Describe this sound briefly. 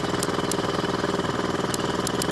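Small boat outboard motor running steadily at low trolling speed.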